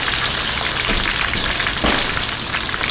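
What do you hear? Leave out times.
French fries frying in hot grease in a pan: a steady crackling sizzle that slowly softens.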